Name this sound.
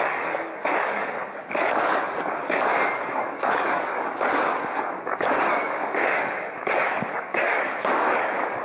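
pistol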